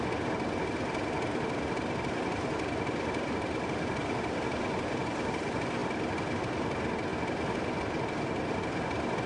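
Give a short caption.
Diesel locomotive engine running close by: a loud steady drone with a constant high whine over it.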